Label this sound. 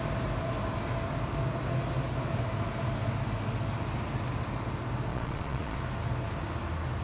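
go-kart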